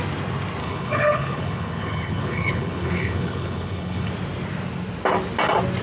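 Chopped capsicum scraped off a plate into a frying pan of onions with a silicone spatula, over a steady low hum. There is a short pitched tone near a second in and two sharp utensil knocks about five seconds in.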